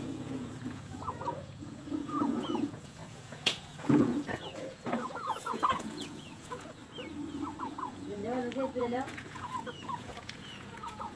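A flock of Aseel chickens clucking and calling, with many short high-pitched calls mixed in. There is one sharp knock about three and a half seconds in.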